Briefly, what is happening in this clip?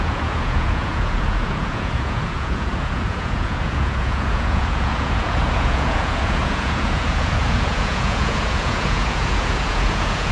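Mountain creek cascading over rocks.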